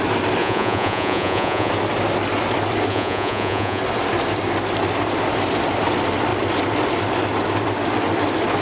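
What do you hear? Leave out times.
Brush-roller fish scale removing and washing machine running steadily, its rollers turning the fish under the water spray, with a constant low motor hum.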